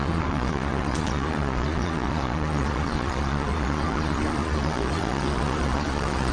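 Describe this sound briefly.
Steady, loud outdoor rumble and hiss with no let-up, heaviest in the low end.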